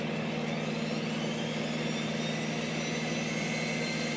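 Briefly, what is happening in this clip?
Twin Otter's Pratt & Whitney PT6A turboprop engines running on the ground with a steady low hum.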